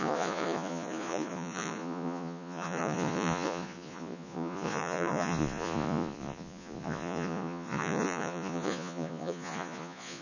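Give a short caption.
Rowboat on a river.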